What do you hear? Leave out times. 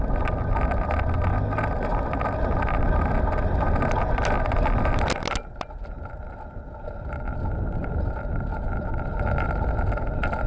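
Wind rushing over the microphone of a bicycle-mounted dashcam during a ride, with rolling noise and a steady whine underneath.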